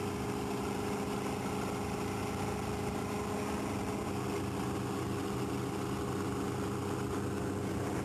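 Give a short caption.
Go-fast powerboat engines running steadily at speed, with water rushing and wind.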